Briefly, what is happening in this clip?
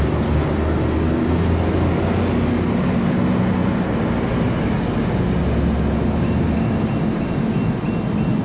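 Kaohsiung light rail tram (CAF Urbos 3) leaving the station and running close past, with a steady rumble and a low hum.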